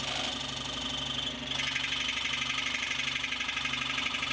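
Scroll saw running steadily with its blade set at 90 degrees, sawing a straight kerf through a wooden board. The sound dips briefly about one and a half seconds in.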